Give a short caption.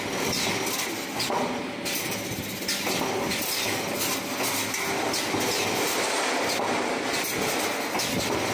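Automatic wire bending machine running, feeding and bending 4.0 mm steel wire into a frame: frequent clacks and knocks over steady mechanical noise.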